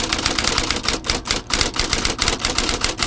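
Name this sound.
typewriter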